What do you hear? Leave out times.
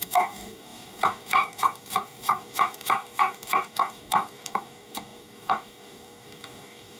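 Santoku knife chopping a garlic clove on a bamboo cutting board: two heavier knocks.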